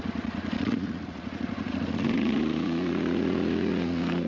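ATV engine running at a low, pulsing idle, then revving up about two seconds in, holding the higher speed briefly and easing back down near the end.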